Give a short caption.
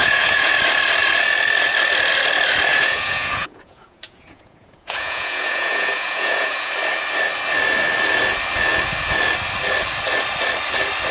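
Cordless drill spinning a sanding drum inside the hollow of a totara wood bowl, sanding it out.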